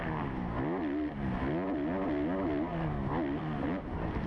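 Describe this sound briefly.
Kawasaki KX450F single-cylinder four-stroke motocross engine at race pace, its revs rising and falling over and over as the throttle is worked and gears are changed, with brief dips where the throttle is chopped.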